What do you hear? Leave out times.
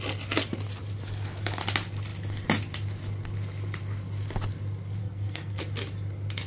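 Plastic mailer wrapping being cut and torn open by hand.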